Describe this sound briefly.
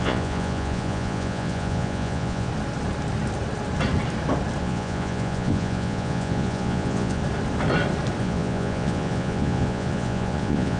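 Steady low rumble of the car ferry Okesa Maru's engines and machinery as it comes alongside to berth.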